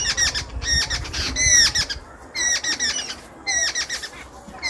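A bird calling: harsh, repeated chirps in quick runs of two or three, growing fainter after about two seconds.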